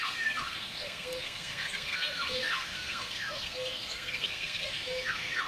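Several songbirds singing at once: dense high chirps and trills, a clear whistled note that falls in pitch and repeats about every half second, and a low short note repeated steadily underneath.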